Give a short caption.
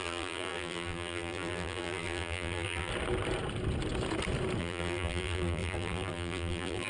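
Mountain bike rolling along a dirt singletrack: a continuous low rumble and crunch of tyres on dirt and gravel, with sharp clacks and rattles as the bike jolts over bumps and rocks.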